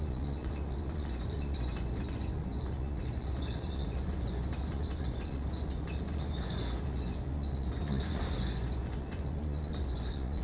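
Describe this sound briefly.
Cabin noise inside a Scania K310UD double-decker bus cruising at steady speed: a constant low rumble of the diesel engine and tyres, with light metallic rattling of interior fittings coming and going.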